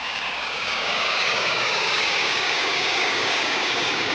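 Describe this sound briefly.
Lockheed SR-71 jet engines at takeoff power.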